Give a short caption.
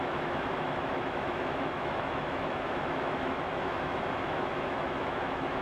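Steady cabin noise of a Boeing 737-800 in flight: an even rush of airflow and engine drone with a few steady low hums underneath.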